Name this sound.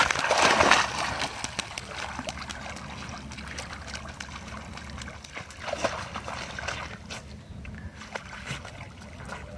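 dog splashing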